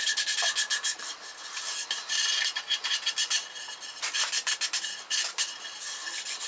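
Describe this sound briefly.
Sandpaper rubbed by hand over a bare wooden Telecaster body.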